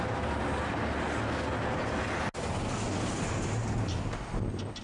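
Busy city street traffic: cars, taxis and a bus running past in a steady rumble, cut off abruptly by an edit about halfway through, after which a quieter outdoor background takes over.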